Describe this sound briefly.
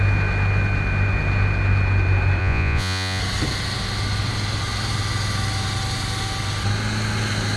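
Steady engine noise from heavy construction machinery and road traffic.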